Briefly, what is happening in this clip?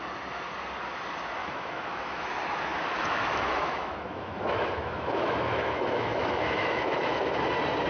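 A JR West KiHa 189 series diesel limited express approaching and passing a level crossing. A rumble grows.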